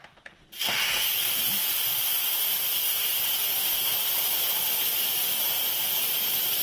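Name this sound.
pressure cooker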